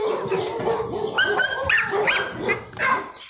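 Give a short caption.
American Pit Bull Terrier puppies play-fighting and tugging over a toy, giving a quick run of small barks and whines.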